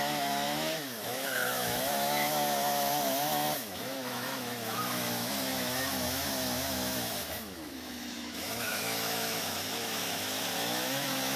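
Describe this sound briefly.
Two-stroke chainsaw cutting into a western red cedar log, the engine revving up under the cut and easing off again several times as the carver shapes the wood.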